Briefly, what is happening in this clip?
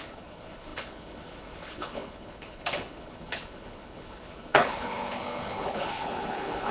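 Scattered light clicks and taps.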